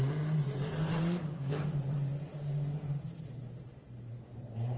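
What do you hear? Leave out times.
Diesel Dodge Ram pickup, built to over 1400 horsepower, lapping a dirt oval with its engine revving up and down again and again.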